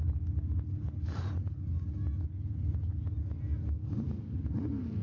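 Pickup truck engine running loud and low at a mud-bog start line, rising and falling in pitch twice near the end as it is revved. A short hiss comes about a second in.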